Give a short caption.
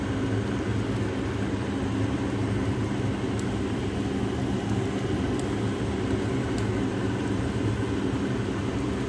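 Steady mechanical hum of kitchen ventilation or the wok burner.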